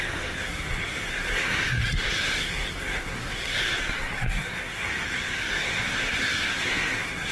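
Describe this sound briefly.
Wind rushing over the microphone of a paraglider in flight.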